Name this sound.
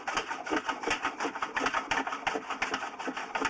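sewer camera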